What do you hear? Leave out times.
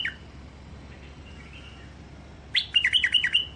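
White-eared bulbul singing.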